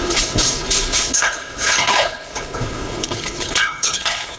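Utensil scraping and clinking against a pot of pasta as crushed pineapple is mixed in, with a few sharp clicks and a short cluster of ringing clinks near the end.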